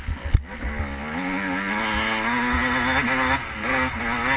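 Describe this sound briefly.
Dirt bike engine running under load, its pitch rising and falling again and again with throttle and gear changes.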